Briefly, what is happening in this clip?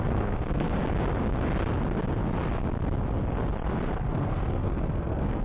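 Loud, steady wind buffeting the microphone.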